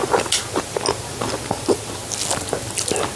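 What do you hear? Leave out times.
Close-miked eating sounds: chewing and lip smacks of a person eating chicken biryani rice by hand.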